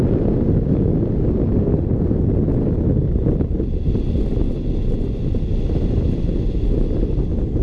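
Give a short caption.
Rushing wind buffeting the microphone of a camera mounted on the wing of a tandem hang glider in flight, a loud steady low rumble.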